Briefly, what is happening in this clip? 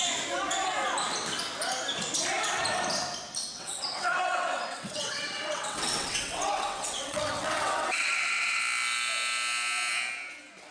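Basketball game in a reverberant gym: players' and spectators' voices with the ball bouncing on the hardwood.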